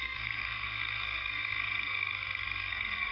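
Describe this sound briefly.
Vehicle engine running under steady wind and road noise.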